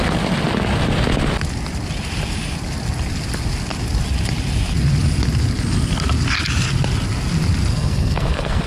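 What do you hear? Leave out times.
Wind buffeting the camera's microphone as a steady low rumble.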